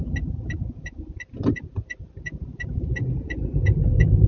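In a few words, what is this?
turn signal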